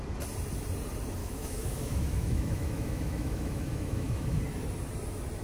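Steady low rumble and road noise of a heavy semi truck under way, cutting in abruptly about a third of half a second in.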